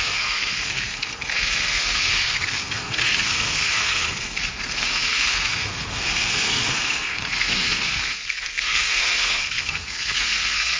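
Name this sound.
skis on snow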